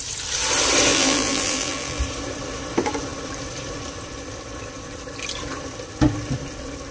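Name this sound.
pouring water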